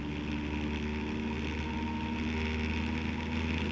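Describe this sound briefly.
Motorcycle engine running at road speed.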